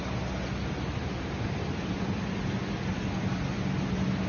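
Steady road noise inside a moving car on a wet, flooded road: a constant low hum under an even hiss of tyres and water.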